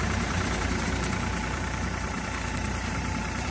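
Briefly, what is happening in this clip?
Compact utility tractor's engine running steadily under load while its rotary mower cuts tall grass, growing gradually fainter as the tractor drives away.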